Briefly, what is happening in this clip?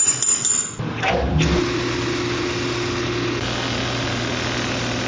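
A steady machine hum.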